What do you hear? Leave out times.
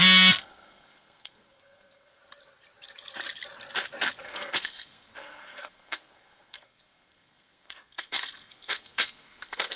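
Water from a hand-held hose spray nozzle splattering onto a motorcycle's engine and frame, in uneven spells of hiss and patter.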